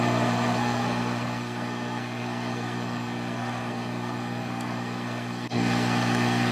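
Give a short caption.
Hot air rework station blowing on a fluxed phone logic board to melt the solder under the backlight booster chip: a steady airy hiss over a fan hum.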